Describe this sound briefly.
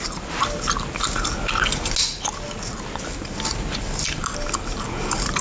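Bubblegum chewed and cracked close to the microphone: dense, irregular sharp pops and clicks, mixed with fingers and a comb scratching through the hair and scalp.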